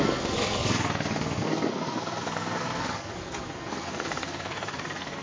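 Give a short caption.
Royal Enfield Classic 500 motorcycle's single-cylinder engine running as the bike rides past and away, with a rapid pulsing beat.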